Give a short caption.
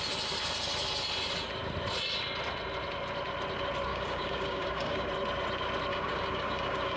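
A tractor PTO-driven buzz saw, a large circular blade, cutting through pine logs in a run of cuts over the steady running of a Farmall 140's four-cylinder engine.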